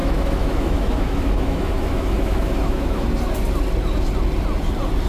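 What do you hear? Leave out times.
Moving city tour bus heard from on board: steady traffic and engine noise under a low rumble.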